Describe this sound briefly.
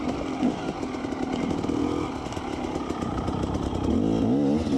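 Enduro dirt bike engines running hard off-road, the pitch rising and falling with the throttle.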